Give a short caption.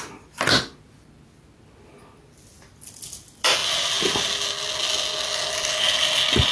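A few light handling clicks.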